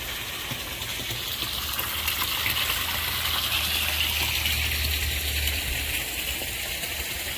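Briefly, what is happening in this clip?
Hot tub waterfall spilling steadily into the tub, with the jets churning the water: a continuous splashing rush.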